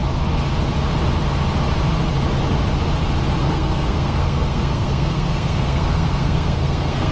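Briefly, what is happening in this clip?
Helicopter in flight: the rotor and turbine engine make a loud, steady drone with a constant low hum and no change in pitch.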